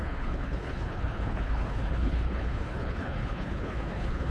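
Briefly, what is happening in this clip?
Steady road traffic noise, a continuous low rumble with a hiss above it.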